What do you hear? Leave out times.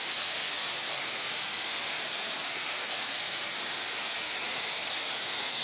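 Steady rush of water from small cascades pouring over boulders and rock slabs in a rocky stream.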